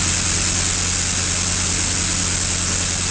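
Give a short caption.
Avro 504K biplane's rotary engine running in flight, a loud, steady drone.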